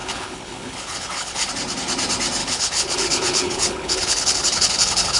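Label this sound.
marker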